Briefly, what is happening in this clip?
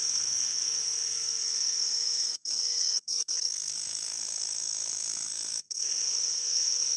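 Cicada singing.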